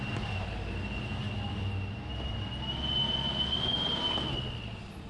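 Jeep's engine running steadily as it drives along a muddy track. Over it is a steady high-pitched squeal that rises slightly in pitch about three to four seconds in and fades out near the end.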